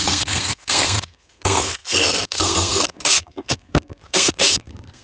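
Cordless drill spinning a wire cup brush against the rusty steel fuel tank around the fuel sender, in two runs of a second or so with a brief pause between. In the second half, a quick series of short scrapes and clicks as a screwdriver works at the sender's rim.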